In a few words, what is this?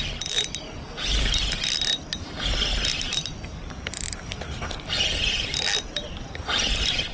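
fishing reel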